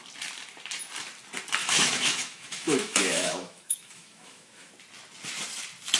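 Christmas wrapping paper rustling and tearing as a flat present is unwrapped, the crinkling loudest about one and a half seconds in. A short, high, wavering vocal sound follows a little past halfway, then a sharp click.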